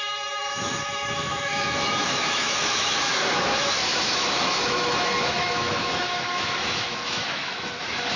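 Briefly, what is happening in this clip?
A Pakistan Railways GEU-40 diesel-electric locomotive's horn sounds continuously as the express approaches at speed, growing louder.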